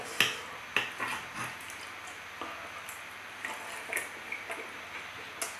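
A handful of faint, scattered clicks and taps of a knife and fork against a plate, with soft chewing, over near silence.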